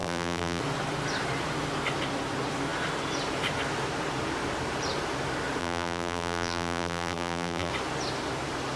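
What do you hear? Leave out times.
Hot oil in a kadhai sizzling steadily as pumpkin vade deep-fry, with scattered small pops and crackles.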